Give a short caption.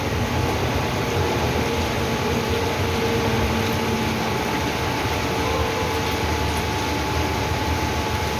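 Steady rain falling on a flooded street and splashing into puddles, over a steady mechanical hum.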